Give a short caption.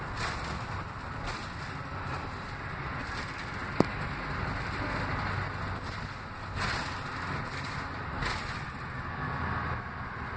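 Interior ride noise of an Orion VII CNG transit bus under way: a steady engine and road rumble with a low hum, broken a few times by sharp clicks.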